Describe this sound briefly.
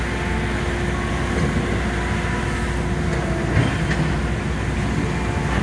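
High-reach demolition excavator running steadily, its diesel engine and hydraulics giving a constant drone with a steady whine, while it pulls apart brickwork; a few brief louder rushes of breaking and falling masonry stand out.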